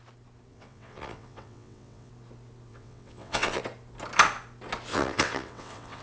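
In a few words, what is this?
knocks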